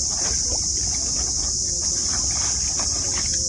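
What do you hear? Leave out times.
Steady high-pitched insect chirring throughout, with scattered light clicks and knocks from handling the catch in a wooden boat.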